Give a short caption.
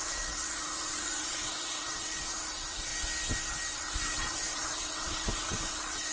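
Small electric hair trimmer running with a steady buzz while it is worked over the face and head, with scattered light knocks as it is handled.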